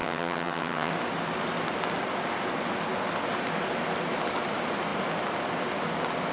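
Steady outdoor background noise: an even rush with a faint low hum running under it, with no separate events.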